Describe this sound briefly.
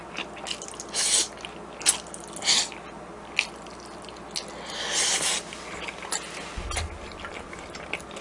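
Close-miked eating of jajangmyeon.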